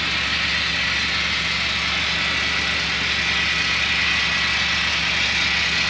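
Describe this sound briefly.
Engine sounds from the on-board sound decoders of N scale model locomotives.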